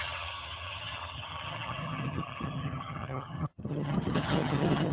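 Tractor engine running steadily at a distance across a field. About three and a half seconds in, the sound cuts out briefly and gives way to a louder motorcycle engine running along a dirt track.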